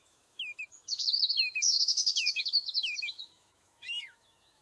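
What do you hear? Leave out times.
Small birds chirping and trilling in high-pitched bursts.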